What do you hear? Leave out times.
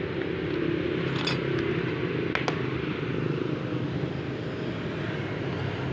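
A steady motor drone runs throughout, with three sharp light clicks as metal nail-gun parts are handled.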